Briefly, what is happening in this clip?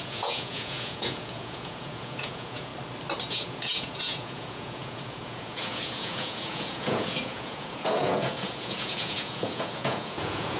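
Minced meat stir-frying in a wok.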